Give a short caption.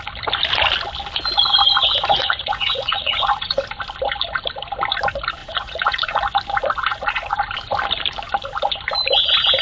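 Water trickling and splashing continuously, a dense patter of small drips and splashes.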